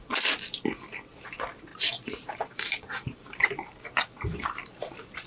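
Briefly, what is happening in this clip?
Close-miked wet chewing and slurping of spaghetti and meatball: scattered smacks and clicks.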